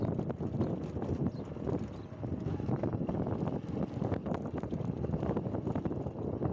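Bajaj Platina motorcycle's single-cylinder engine running at low road speed on a rough dirt road, with frequent short rattles and knocks from the bike jolting over the bumpy surface. Wind buffets the microphone.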